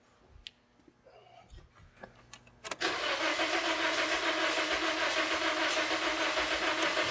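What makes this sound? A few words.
car engine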